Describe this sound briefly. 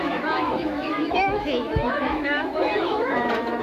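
Many kindergarten children talking and chattering over one another at once.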